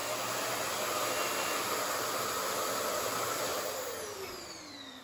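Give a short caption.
RevAir reverse hair dryer's suction motor running with a loud, steady rush of air, set to tension level seven and heat level two.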